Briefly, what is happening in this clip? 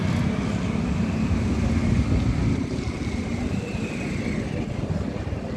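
Road traffic passing: a steady rumble of car, motorbike and truck engines and tyres on the road.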